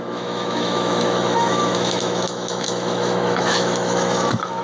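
Bong water bubbling steadily in a glass bong as smoke is drawn through it, with a few sharp clicks in the second half.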